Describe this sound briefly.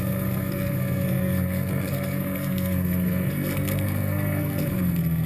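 ATV engine running close up while the quad is ridden, its pitch rising and falling with the throttle.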